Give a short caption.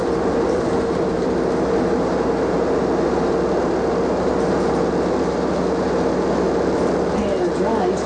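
Optare Solo single-deck diesel bus heard from inside the saloon while under way: steady engine and road noise.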